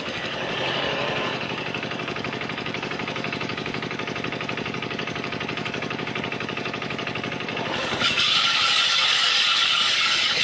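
1946 Cooper TB two-horsepower hit-and-miss stationary engine being spun over by a belt-driven 240-volt electric motor: a steady, fast-repeating mechanical hum as the engine is turned over. About eight seconds in it turns louder and harsher as the engine starts firing.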